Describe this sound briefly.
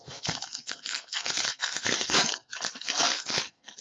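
Foil trading-card pack being torn open by hand.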